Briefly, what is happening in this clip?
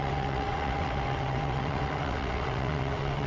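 Heavy diesel truck engine running with a steady low drone.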